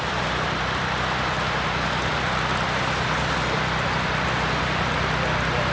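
Steady rush of flowing creek water, with a brief click near the end.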